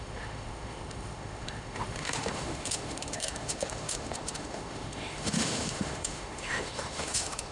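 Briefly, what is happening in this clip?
Banding tool clicking against a metal rivet band as it is fitted to an eaglet's leg.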